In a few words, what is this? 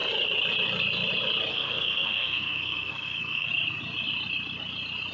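truck engine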